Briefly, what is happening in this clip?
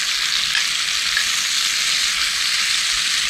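Food frying in a pan, a steady sizzle with scattered sharp pops.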